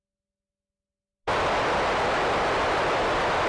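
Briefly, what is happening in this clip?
FM transceiver receiver noise.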